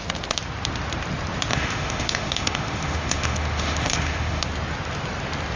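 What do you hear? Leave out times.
Wood campfire crackling.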